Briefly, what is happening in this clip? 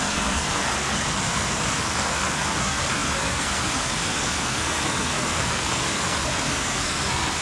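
Steinsdalsfossen, a 50-metre waterfall, heard close by as a steady, even rush of falling water.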